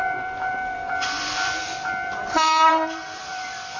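A train horn sounds one short blast about two and a half seconds in, the loudest sound, just after a hiss. Underneath, a level-crossing warning bell rings steadily about twice a second.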